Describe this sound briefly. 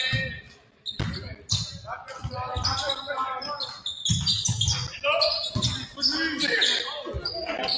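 Basketball bouncing on a hardwood gym floor during play, many short thuds throughout.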